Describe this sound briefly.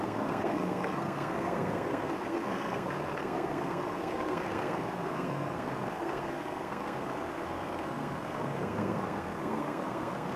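Steady running water, a continuous rush with small scattered splashes.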